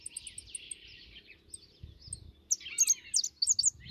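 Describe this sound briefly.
European goldfinch singing: a long, continuous run of fast twittering, trills and quick chirps.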